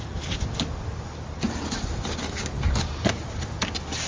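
Handling noise from a molded plastic door liner being worked by hand: scattered light clicks, taps and rustles as the wiring harness is tucked in and the liner is pressed flat against the door, over a faint steady low hum.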